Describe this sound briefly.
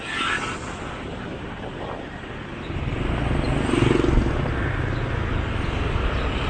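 Street traffic and road noise heard from the back of a moving motorbike.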